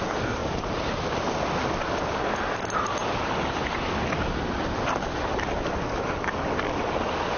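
Strong wind buffeting the microphone over surf washing against the jetty: a steady, loud rush with no breaks.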